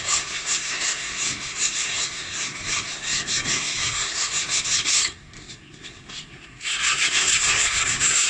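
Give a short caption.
400-grit sandpaper rubbed by hand along a steel axe blade's edge, cleaning up the freshly ground edge: a steady scratchy hiss of rapid back-and-forth strokes.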